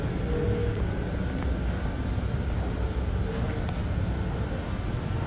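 Steady low background rumble of a large indoor exhibition hall, with a couple of faint clicks about half a second in.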